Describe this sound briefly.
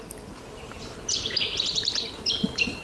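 A small bird calling in the bush.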